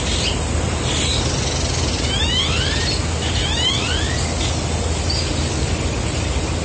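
Outdoor ambience: an insect trilling steadily at a high pitch, with a bird's short rising chirps twice in the middle, over a low background rumble.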